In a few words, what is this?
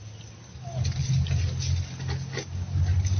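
bird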